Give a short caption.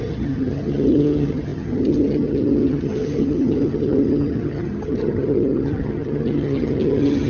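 A flock of domestic pigeons cooing, many low calls overlapping without a break.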